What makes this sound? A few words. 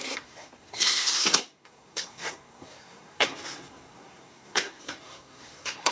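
power drill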